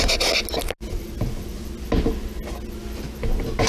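A cut piece of drywall being handled and test-fitted into a backsplash opening: rustling and scraping, a sharp click about a second in, a single knock a second later, and a short scrape against the wall near the end.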